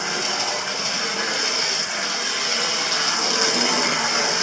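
Hornby R333 GWR 0-4-0T OO-gauge model tank locomotive running along the track at full speed: a steady whirr of its small electric motor and wheels on the rails.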